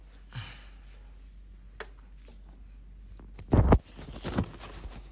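Handling noise from a phone being moved and set down: a soft rub, a sharp click, then a heavy thump about three and a half seconds in, followed by rustling.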